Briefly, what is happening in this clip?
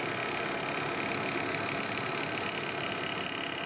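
Milling machine spindle running a chamfer cutter through the edge of a white plastic tray.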